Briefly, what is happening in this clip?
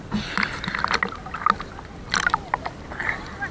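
Water splashing and knocking around a snorkeler's camera at the surface, with many sharp clicks and short bursts.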